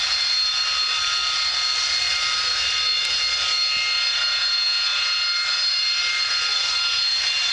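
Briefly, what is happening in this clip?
Jet fighter's engine running steadily on the ground: a continuous whine made of several held high tones over a steady rushing noise.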